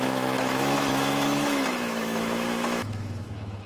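Four-wheeler ATV engine running as the quad drives in, its pitch easing down a little midway, with a few sharp ticks. About three seconds in the sound cuts to the same ATV idling quieter and lower with an even throb.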